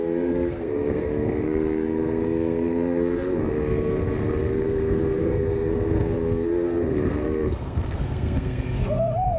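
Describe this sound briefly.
Suzuki Raider 150's single-cylinder four-stroke engine, running on a newly fitted Koso EVO 30 mm flat-slide carburettor, heard from the saddle while riding.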